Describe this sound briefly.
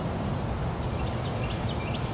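Outdoor pondside ambience: a steady low rumble of wind on the microphone under a thin, steady high-pitched insect drone.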